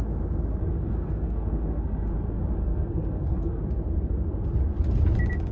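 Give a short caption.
Steady low rumble of road and engine noise inside a moving car's cabin, with a few short knocks and creaks.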